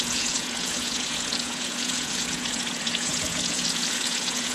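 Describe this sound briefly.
Flour-dredged burbot chunks deep-frying in hot oil in a cast-iron skillet: a steady sizzle of bubbling oil, the fish nice and done.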